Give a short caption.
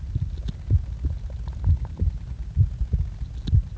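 A person's heart beating, picked up close on the chest as a steady run of low, muffled thumps, recorded just after waking.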